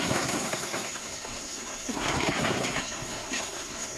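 Marinated chicken pieces sizzling and hissing on a wire grill over hot charcoal as they are laid on, with a few small clicks of the meat being placed.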